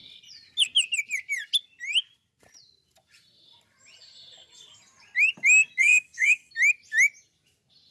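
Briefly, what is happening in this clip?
Common iora calling.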